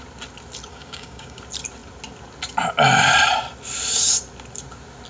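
A person eating hot noodle soup. At first there are only faint utensil clicks. About two and a half seconds in comes a loud, breathy vocal outburst with a low falling voice, like a burp or a hard exhale, and then a short puff of breath, blowing on noodles lifted from the bowl.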